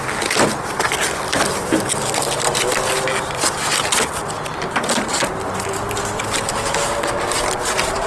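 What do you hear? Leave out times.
A cardboard box being opened by hand: flaps and tabs pulled apart and packing paper handled, giving scattered taps, clicks and rustles. A few of the taps are sharp and loud.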